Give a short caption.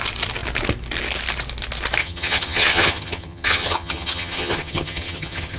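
Foil wrappers of 2017 Donruss Elite Football card packs crinkling and tearing as they are peeled open by hand, in irregular bursts with several louder rips spread through.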